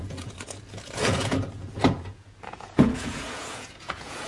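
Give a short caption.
Glass jars, a glass measuring jug and plastic storage bins clinking and knocking as they are handled and set down on kitchen surfaces.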